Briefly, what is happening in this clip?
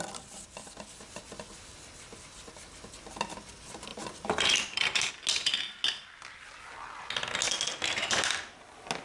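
A homemade marble chain-reaction machine running.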